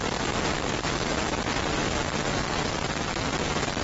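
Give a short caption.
Onboard sound of a Lambretta race scooter's two-stroke engine at racing revs, its pitch rising and falling repeatedly as it accelerates and backs off through the corners, under heavy wind rush on the microphone.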